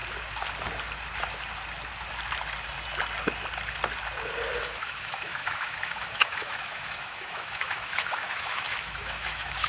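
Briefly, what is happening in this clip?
Eating sounds: wooden chopsticks clicking and scraping against a plastic takeout container, with light chewing, over a steady faint outdoor hiss.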